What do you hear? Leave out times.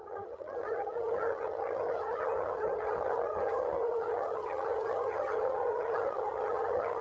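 A pack of bear hounds baying at a black bear, many voices overlapping without a break.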